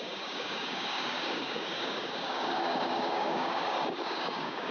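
Airbus A320neo's Pratt & Whitney PW1100G geared turbofans running at low power as the jet turns onto the runway, growing louder about three seconds in, with wind rushing on the microphone.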